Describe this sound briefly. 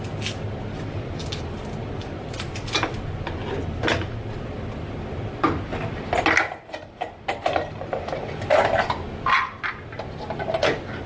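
Plastic containers, lids and kitchen utensils clicking and clattering as they are handled on a counter.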